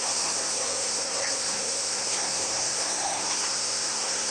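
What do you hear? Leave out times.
Steady high-pitched drone of a summer cicada chorus, with scattered faint clicks and ticks.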